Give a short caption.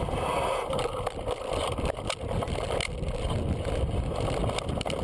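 Mountain bike riding down a rough dirt and rock trail: steady wind buffeting the microphone and tyre rumble, with frequent sharp knocks and rattles as the bike bounces over rocks and roots.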